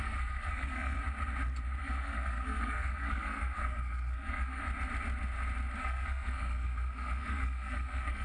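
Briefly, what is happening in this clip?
Jet boat engine running under way, heard from on board with rushing water and wind.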